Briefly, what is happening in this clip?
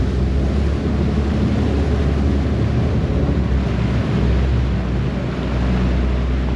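Harbour ferry's diesel engines droning steadily at a low pitch, with the wash of its wake churning behind the stern.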